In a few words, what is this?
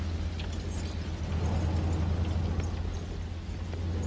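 harrow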